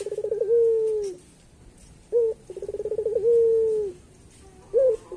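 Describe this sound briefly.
Puter pelung, a domestic Barbary dove, cooing over and over.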